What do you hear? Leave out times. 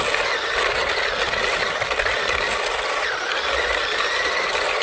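A small RC car's electric motor whining, its pitch gliding up again and again as the car speeds up, over a steady rattle of the tyres and chassis rolling on rough asphalt, heard from on board the car.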